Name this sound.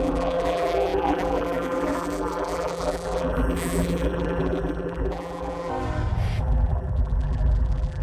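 train horn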